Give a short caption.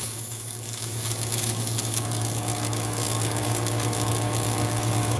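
Electric arc welder welding cracks in the aluminum hull ribs, the arc hissing and crackling in two runs.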